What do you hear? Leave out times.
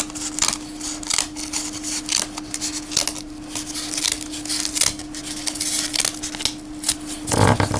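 Small scissors snipping through burlap (jute cloth) glued along the edge of a cardboard frame: a long run of irregular, sharp snips. A steady low hum lies underneath.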